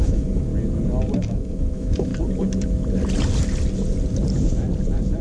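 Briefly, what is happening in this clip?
Steady low rumble of wind buffeting the microphone on an open boat on the water, with a faint steady hum underneath.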